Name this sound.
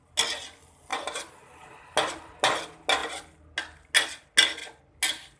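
spatula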